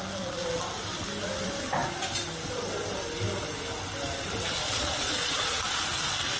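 Chopped onions and tomatoes sizzling in hot oil in a metal kadai. The frying hiss grows louder in the second half as a spoon stirs and scrapes through the pan, with a couple of light knocks against the pan.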